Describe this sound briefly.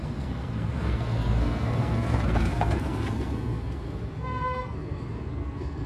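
Tata 1612 SE truck's six-cylinder diesel engine running as the truck drives past.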